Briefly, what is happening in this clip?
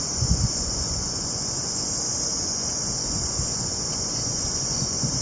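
Steady high-pitched insect chorus, like crickets, with a few faint soft knocks from hands working a rubber coolant hose and clamp.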